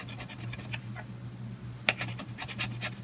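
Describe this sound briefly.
A coin scratching the coating off a paper scratch-lottery ticket in quick, rapid strokes, faint, over a low steady hum.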